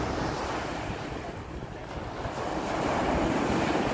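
Small waves breaking and washing up on a sandy shore, swelling to a louder surge about three seconds in, with wind buffeting the microphone.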